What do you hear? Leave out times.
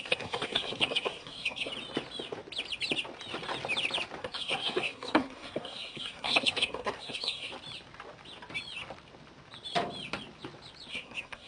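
A brood of month-old chicks peeping and chirping constantly, many short high calls overlapping.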